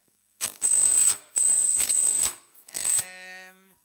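Loud, harsh bursts of distorted noise with a high whistle in them, over the hall's sound system, three of them, then a short steady buzzing tone near the end.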